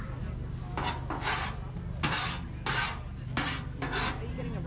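A metal utensil scraping across a cooking griddle in about six separate rasping strokes, over a steady low hum.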